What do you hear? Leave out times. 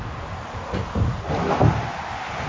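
Rough-cut lumber boards knocking and thudding as they are slid and set down on a trailer's stack of boards.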